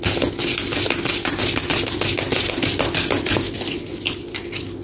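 A deck of tarot cards being riffled through by hand: a fast run of crisp card snaps for about four seconds, thinning out near the end.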